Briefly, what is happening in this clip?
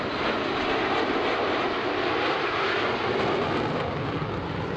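Jet engines of F-16 Fighting Falcons flying past, loud and continuous, the tone sweeping and shifting as the jets move across.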